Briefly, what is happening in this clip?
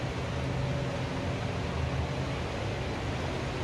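Paint spray booth's ventilation fans running: a steady rush of moving air with a low motor hum underneath.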